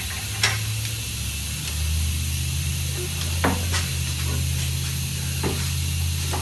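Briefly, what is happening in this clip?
Scattered short metallic clicks and knocks, about seven in all, as suspension parts and a long bolt are handled to line up the upper control arm, over a steady low hum.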